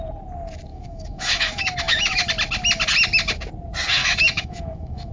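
Birds calling: two bursts of rapid, high chirping, about a second in and again about three and a half seconds in, over a low falling note repeated about twice a second.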